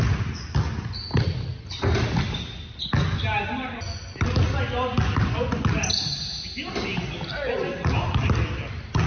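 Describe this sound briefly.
Basketballs bouncing and thudding on a hardwood gym floor, in short sharp knocks that ring out in a large echoing gym, mixed with people's voices.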